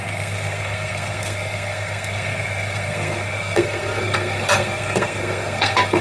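A steel spoon stirring in a steel pot of thickening milk and rice, giving a handful of short metal clinks and knocks in the second half, the loudest about four and a half seconds in, over a steady low hum.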